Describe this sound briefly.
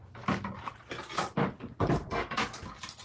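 A hand-cranked die-cutting machine being cranked to roll acrylic cutting plates and a die through it, with an uneven rumble and a scatter of clicks and knocks.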